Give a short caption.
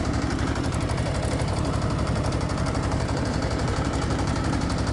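Single-cylinder diesel engine of a walk-behind power tiller running steadily under load, its exhaust beating fast and evenly, as the rear rotary tiller churns through the soil.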